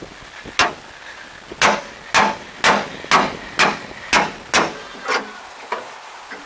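Sharp knocks on the metal cab of an MTZ-80 tractor: one knock, then a run of about eight, roughly two a second, the last few fainter.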